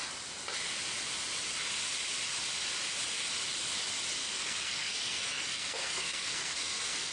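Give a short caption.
Chicken strips sizzling loudly in a screaming-hot wok as a metal spatula stirs and tosses them, with a few sharp clicks and scrapes of the spatula against the wok.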